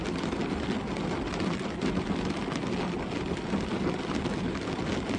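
Gentle rain falling steadily on a car's bonnet and body, heard from inside the parked car as an even patter of many small drops.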